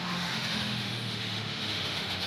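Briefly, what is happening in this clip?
Empty bauxite train's steel gondola wagons rolling past on the rails: a steady rumble and rattle with sharp clacks from the wheels.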